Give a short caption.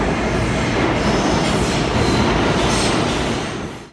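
Subway train noise in a station: a dense rail rumble that grows slightly louder.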